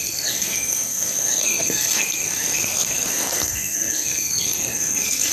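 Insects droning steadily at a high pitch, with rows of short repeated chirps over the top. A couple of sharp knocks come near the end.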